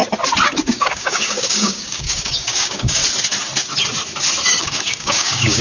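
Thin plastic bag crinkling and rustling as a hand scoops grain out of it, with caged chickens clucking.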